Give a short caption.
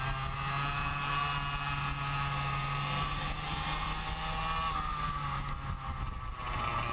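Go-kart engine running hard through a lap.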